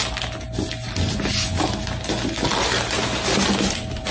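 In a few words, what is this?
plastic bag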